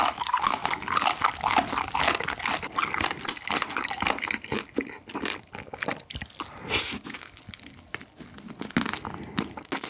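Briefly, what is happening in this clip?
Close-miked biting and chewing of a Korean yangnyeom fried chicken drumstick: the thin batter coated in sticky sauce crunches and crackles with each bite, mixed with wet chewing, broken by a couple of brief pauses.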